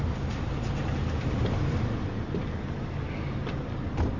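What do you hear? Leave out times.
Car engine idling steadily, with a few sharp clicks and knocks from the car door and hard-soled shoes stepping onto cobblestones.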